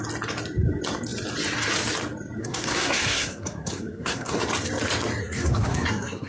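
A ladle scraping and tapping against a non-stick wok while stirring custard that is thickening on the heat after the custard-powder slurry went into the boiling milk: soft, irregular clicks and scrapes.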